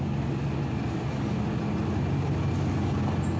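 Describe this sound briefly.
A D19E diesel-electric locomotive hauls a passenger train into a station: a steady, loud, low diesel engine hum, with the coaches rolling slowly past close by.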